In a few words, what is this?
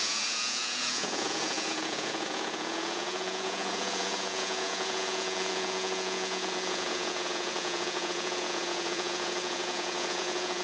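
motorcycle engine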